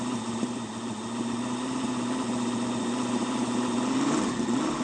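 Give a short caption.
One-third-scale model Ford 8BA-style flathead V8 engine running at a steady idle.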